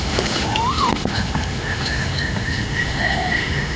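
Birds calling: short rising-and-falling chirps, and a long thin whistle held through the second half. About a second in, two sharp clicks close together stand out as the loudest sound.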